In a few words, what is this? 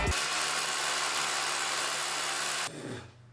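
drill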